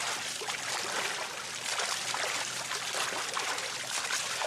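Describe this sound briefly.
A swimmer's front-crawl strokes splashing in open sea water: arms slapping and churning the surface, with a constant patter of splashes and dripping water.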